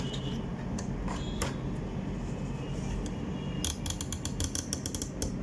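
Small plastic and metal parts of an Epson LQ-310 dot-matrix printer's carriage mechanism clicking as they are fitted by hand: a few light clicks, then a quick run of about a dozen clicks about four seconds in.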